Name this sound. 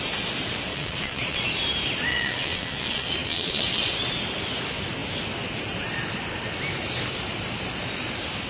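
animal calls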